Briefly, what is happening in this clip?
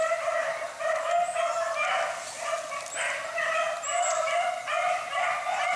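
Pack of beagles baying continuously while running a rabbit: a steady, overlapping chorus of hound voices that swells and fades in level.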